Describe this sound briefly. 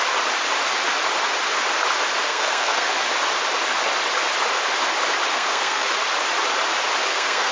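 Steady rush of running water.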